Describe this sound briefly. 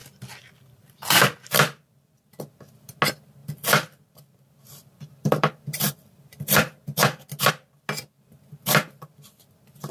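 Cleaver chopping tomato, cabbage and onion on a cutting board.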